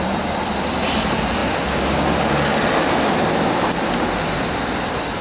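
Street traffic: a motor vehicle passing close by, its engine and tyre noise swelling to loudest about halfway through, then fading.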